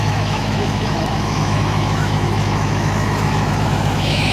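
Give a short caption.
Sonalika Tiger tractor's diesel engine running steadily while pulling a tine cultivator through tilled soil, with voices of onlookers in the background.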